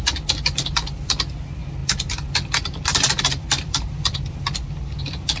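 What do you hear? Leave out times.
Typing on a computer keyboard: irregular key clicks.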